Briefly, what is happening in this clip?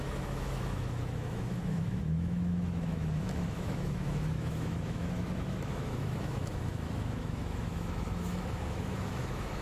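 Scania K410CB bus driving on the road, heard from close behind: a steady low engine drone over road and tyre noise.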